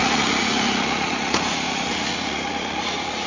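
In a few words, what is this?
vehicle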